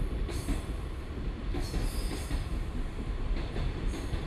Miaoli City, Taiwan - Train traveling through
Construction noise, Train traveling through, Zoom H4n+ Soundman OKM II
Miaoli City, Miaoli County, Taiwan